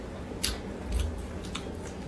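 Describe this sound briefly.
Crisp crackling of a pan-fried pumpkin-filled bun's crust as it is handled and pulled at by hand, in scattered sharp crackles.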